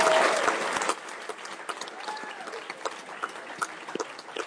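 Audience applauding, dense at first, then thinning abruptly after about a second to scattered claps.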